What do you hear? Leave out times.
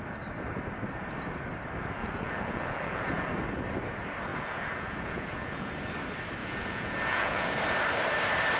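Boeing 747-400 jet airliner on landing approach passing close by, its four engines making a loud, steady jet rumble.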